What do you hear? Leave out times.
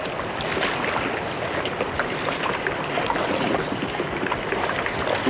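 Choppy sea water slapping and splashing around a small boat, with wind buffeting the microphone: a steady rushing noise full of small irregular splashes.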